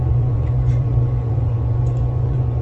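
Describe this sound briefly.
A steady low hum.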